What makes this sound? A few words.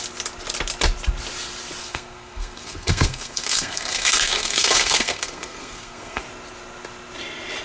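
plastic wrapping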